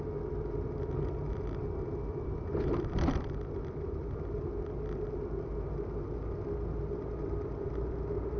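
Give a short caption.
Car driving steadily through town, heard from inside the cabin.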